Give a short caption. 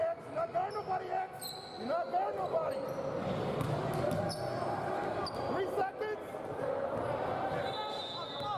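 Basketball bouncing on a hardwood gym floor during play, with players calling out and short sneaker squeaks, echoing in a large gym.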